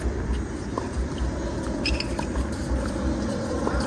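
Tennis ball being hit back and forth in a doubles rally: three sharp pops about a second and a half apart, over a steady low rumble.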